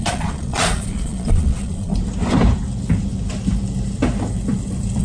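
Refrigerator door being opened and things handled in the fridge: a few scattered knocks and clicks over a low steady hum.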